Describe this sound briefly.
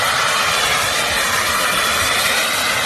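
Vacuum cleaner running steadily.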